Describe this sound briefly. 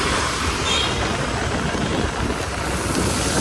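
Steady rush of wind buffeting the microphone on a moving motorbike, with the motorbike running beneath it.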